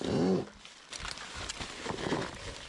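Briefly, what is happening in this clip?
RFN electric dirt bike ridden slowly over a rough bush trail: rustling, scraping and knocking of the tyres and chassis over dirt, grass and rocks.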